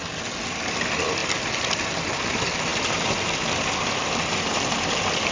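Heavy rain pouring down: a dense, steady hiss with scattered sharp drips and splatters, growing louder over the first second or so.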